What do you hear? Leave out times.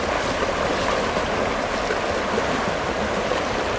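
Shallow river rushing over rocks: a steady, even rush of running water.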